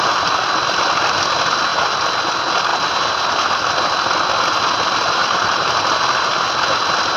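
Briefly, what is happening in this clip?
Tubewell water gushing steadily from the outlet pipe and splashing into a concrete tank, with a thin, steady high whine over it.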